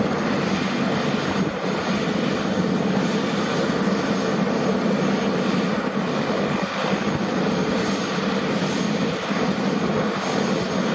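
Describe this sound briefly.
Airbus H125 (AS350 AStar) helicopter on the ground with its Arriel turboshaft engine running and main rotor turning during start-up: a steady turbine tone over a broad, even running noise.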